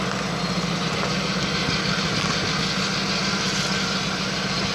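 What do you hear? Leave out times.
Vehicle noise.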